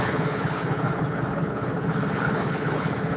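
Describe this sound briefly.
A small engine running steadily at constant speed, a continuous hum of several steady tones with no change in pitch.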